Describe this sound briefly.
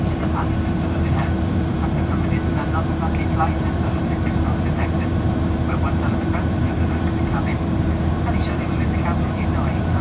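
Cabin noise of a Boeing 737-800 in flight, heard from a window seat over the wing: the CFM56 turbofans give a steady low drone with a constant hum above it.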